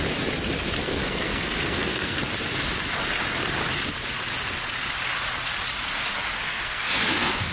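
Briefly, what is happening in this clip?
Wind rushing on the microphone over the hiss of snowboards sliding on snow, as the camera moves down the slope.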